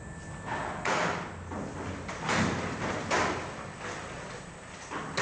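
Automatic vertical form-fill-seal machine packing liquid milk pouches, cycling with a short, sharp stroke about every second. The strongest stroke comes near the end, over a low steady hum.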